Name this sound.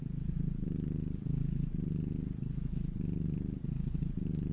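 cat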